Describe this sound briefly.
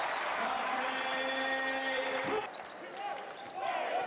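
Live basketball arena sound: crowd noise and voices, with a ball dribbling on the hardwood court.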